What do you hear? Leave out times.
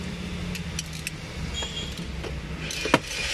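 Steady low rumble of a vehicle engine.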